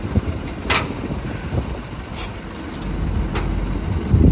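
Tow truck working on a broken-down car: a truck engine running, with a few sharp clanks and knocks and a low rumble that builds near the end.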